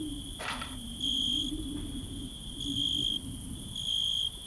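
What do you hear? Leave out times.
Insects chirping.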